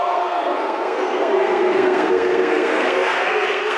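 Crowd noise in a sports hall: a steady, echoing mix of voices from players and spectators between rallies of a volleyball match.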